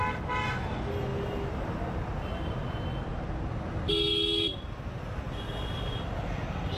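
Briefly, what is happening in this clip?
Vehicle horns honking in dense city traffic.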